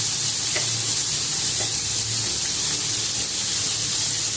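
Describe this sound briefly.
Batter-coated shrimp deep-frying in hot oil in a wok: a steady, dense sizzle.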